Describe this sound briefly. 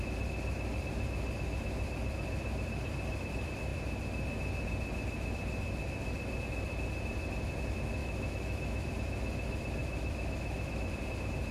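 Class 20 diesel-electric locomotive on the move, its English Electric engine running at a constant pitch with a steady high whine over the low rumble of the train on the track.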